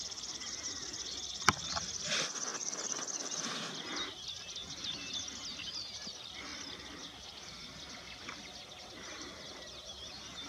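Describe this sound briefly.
Steady high-pitched chorus of insects and small songbirds chirping in a meadow, with a few sharp clicks.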